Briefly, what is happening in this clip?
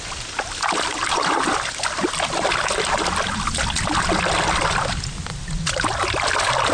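Hands washing in shallow pond water.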